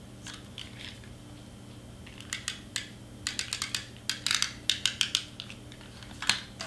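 Handheld tape runner clicking as it is pressed and rolled along a paper cutout: a run of quick, uneven clicks starting about two seconds in, with a louder click near the end.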